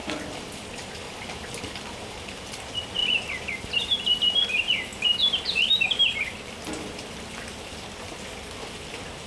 Soundscapes > Nature
Birds in the rain stereo
Hear birds singing in the rain. Recorded in a mountain village in Switzerland
nature, rain